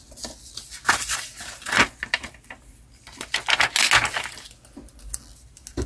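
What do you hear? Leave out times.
Paper being handled and torn on a craft mat: short, scattered papery rustles and rips.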